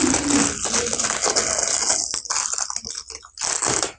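Thin clear plastic wrapping crinkling as it is peeled off a small lavalier microphone by hand, in dense irregular crackles that thin out to scattered ones after about two seconds. The sound drops out completely for a moment just before the end.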